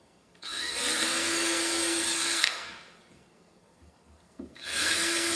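Cordless drill driving screws through an HDPE runner into a plywood base, run twice for about two seconds each. Each run spins up quickly, holds a steady whine and then winds down.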